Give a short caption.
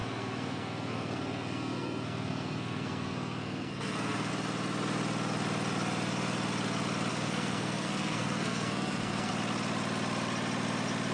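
MTD Gold riding lawn tractor's engine running steadily as the tractor is driven up loading ramps onto a trailer, its note shifting slightly a few times.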